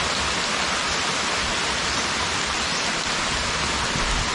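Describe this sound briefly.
Steady hiss of rain falling on paving and plants.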